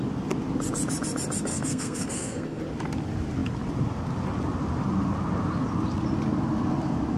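An insect trilling: a short run of rapid, evenly spaced high-pitched pulses about half a second in, lasting under two seconds, over a steady low rumble.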